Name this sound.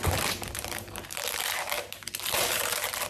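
packaging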